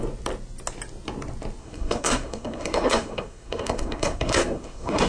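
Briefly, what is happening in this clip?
Metal leg tubes of a small dog wheelchair being adjusted for height: spring push buttons pressed and the tubes slid in and out, giving a string of irregular clicks and knocks, several of them sharp.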